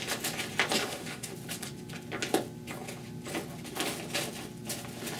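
Avalanche airbag fabric rustling and crinkling as it is folded and pressed flat by hand, in irregular soft rustles.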